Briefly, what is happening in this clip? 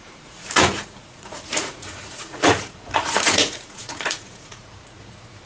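Thick slime stretched into giant bubbles and popped by hand.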